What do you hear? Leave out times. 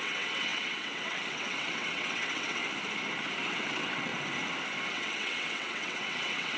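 Sukhoi Su-26 aerobatic plane's nine-cylinder radial engine and propeller running steadily in flight overhead.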